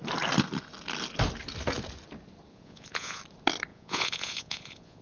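Crunching and chewing of crunchy snack chips, in two runs of irregular crunches, the second starting about three seconds in.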